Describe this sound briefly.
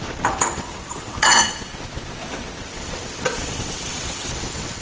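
Red chili strips frying in oil in a pan, a steady sizzle. A few sharp clinks of a utensil or dish ring out over it.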